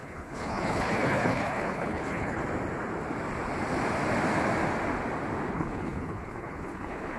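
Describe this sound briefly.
Small waves breaking and washing up a sandy beach.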